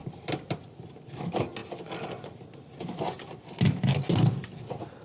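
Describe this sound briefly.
Pliers clicking and scraping on the brass elbow fitting of a dishwasher water inlet valve as the supply water line is worked loose.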